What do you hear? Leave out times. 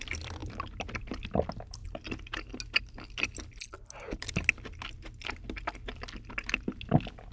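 Close-miked eating sounds of a person eating creamy bacon pasta: steady chewing with many small wet mouth clicks and smacks, and a few longer noisy slurps as noodles go in.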